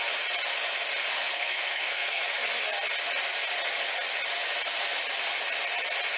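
Hand blender running steadily on its chopper bowl attachment, loud, chopping greens for pesto.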